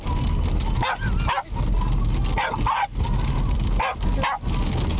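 A dog barking at windshield wipers sweeping in front of it: about eight short, sharp barks, several in quick pairs. Underneath is the steady road and engine rumble of the moving car, heard from inside the cabin.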